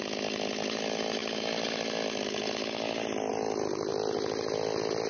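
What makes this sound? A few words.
chainsaw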